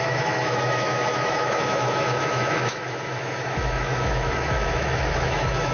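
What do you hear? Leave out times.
Usha Janome Allure electric sewing machine motor running at steady speed to wind the bobbin, with the hand wheel pulled out so the needle stays still.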